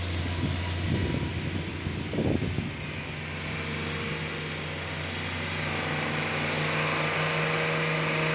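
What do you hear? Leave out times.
Diesel engines of heavily loaded sugarcane trucks pulling up a steep climb: a steady low engine drone with tyre and road noise as one truck passes close by and another labours up towards the microphone.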